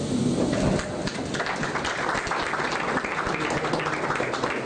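An audience applauding, a dense patter of hand claps that picks up about one and a half seconds in.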